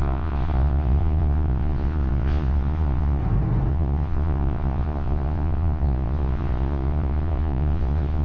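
Wind buffeting the microphone outdoors: a steady, low rushing noise.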